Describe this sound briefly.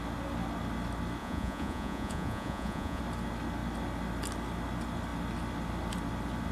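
Steady mechanical hum with several held tones, with a few faint clicks from eating.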